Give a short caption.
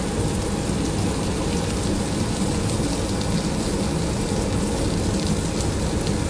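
Food frying in a pan: a steady sizzle with faint scattered pops.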